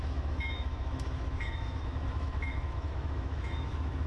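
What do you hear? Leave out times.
BNSF diesel freight locomotives sounding a multi-note air horn: a short blast.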